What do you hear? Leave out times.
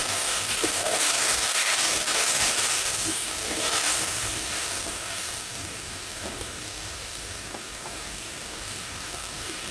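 Water poured into a kadai of hot oil and fried spices hits with a sudden loud hiss and sizzle and gives off steam.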